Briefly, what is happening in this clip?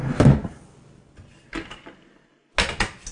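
Hard plastic planter pots and wooden plant caddies on casters being handled on a countertop.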